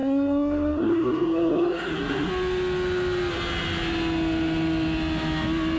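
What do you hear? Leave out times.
2007 Yamaha R6's 600 cc inline-four engine running hard at track speed. Its pitch climbs and falls slowly several times as the throttle is worked through corners and straights.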